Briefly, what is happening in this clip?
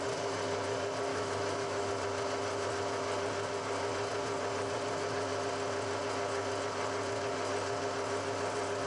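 Milling machine spindle running steadily while drilling holes into a white plastic part.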